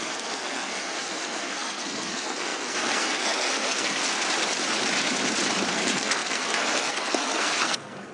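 Chile pepper cleaning machine running, with dried chile pods, stems and sticks tumbling and rattling through its rotating plates as an even rushing noise. It gets louder about two and a half seconds in and drops off abruptly near the end.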